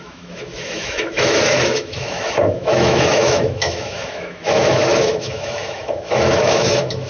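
Long-handled brush scrubbing and scraping a wheelbarrow, in about five long strokes roughly one every one and a half seconds.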